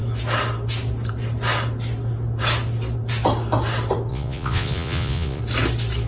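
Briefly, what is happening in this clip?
A person slurping and eating instant noodles in broth: a run of short wet slurps.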